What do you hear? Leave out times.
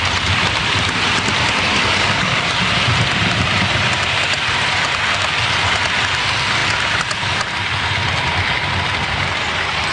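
Model trains running on the layout's track: a steady rolling rattle of small metal wheels on rail with a low motor hum and fine clicking over the rail joints.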